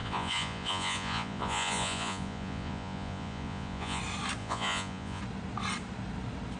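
A chef's knife blade scraping across a plastic cutting board, pushing chopped onion into a glass bowl. There are several short scrapes with a few sharp clicks, a pause, then a few more scrapes.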